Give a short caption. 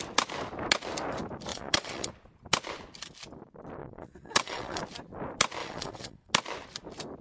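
Rapid gunfire at close range.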